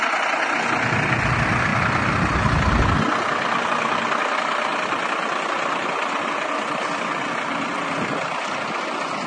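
Iveco 6x2 crane lorry's diesel engine idling steadily, with a low rumble swelling in about half a second in and stopping after a couple of seconds.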